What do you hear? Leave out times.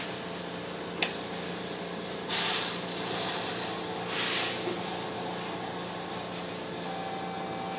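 Automated microplate washer running, with a steady pump hum.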